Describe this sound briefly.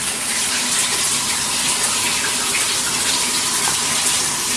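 Instantaneous LPG water heater running with its burner lit and water flowing through it.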